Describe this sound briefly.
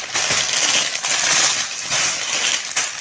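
Clear plastic packaging crinkling and rustling as plastic-wrapped sarees are handled and shifted, an uneven continuous crackle.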